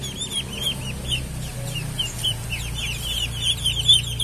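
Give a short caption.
Several ducklings peeping.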